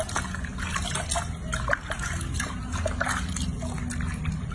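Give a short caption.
Water splashing and dripping in a sink basin as hands wash a baby monkey, scooping and rubbing water over its fur: scattered irregular splashes over a steady low hum.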